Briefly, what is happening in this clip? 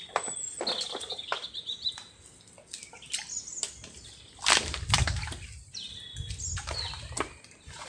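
Wild birds chirping and whistling in short, repeated calls in a mangrove forest, with scattered knocks and rustling close by.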